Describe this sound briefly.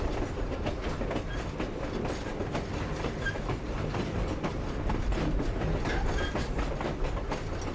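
Steam-hauled passenger train rolling along: a steady rumble of wheels on the rails, with frequent clicks and clanks from the cars and a few faint, brief squeaks.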